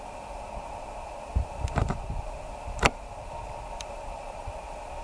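Steady hiss with a low rumble of outdoor background noise, broken by a few sharp knocks between about one and a half and three seconds in and one faint tick a little later.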